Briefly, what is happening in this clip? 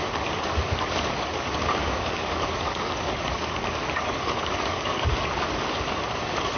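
Steady rain drumming on a corrugated metal roof, heard from underneath, with scattered sharper drip ticks.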